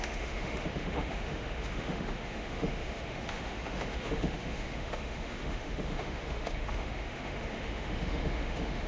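Vehicle driving slowly over a rutted dirt track, heard from inside the cab: a steady low engine and road rumble with scattered small knocks and rattles from the bumps.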